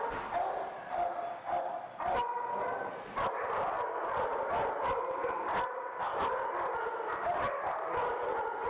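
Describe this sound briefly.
A pack of dogs barking without a break, many barks overlapping at once in a loud, dense din.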